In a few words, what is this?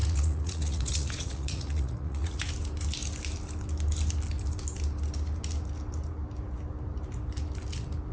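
plastic film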